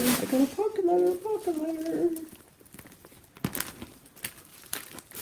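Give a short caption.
Paper crinkling and rustling on and off as a handmade paper envelope and its contents are handled and opened.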